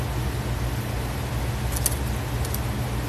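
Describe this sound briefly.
Folded paper collector's leaflet being unfolded and handled, giving a few light crinkles and clicks over a steady low hum.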